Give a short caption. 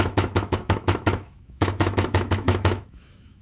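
Insistent, rapid knocking on a door.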